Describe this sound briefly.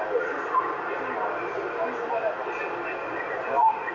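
Voices of distant CB stations received on the 27.625 MHz channel and played through a Yaesu FT-450 transceiver, narrow and tinny like radio audio, broken up and half-buried in a steady hiss of static.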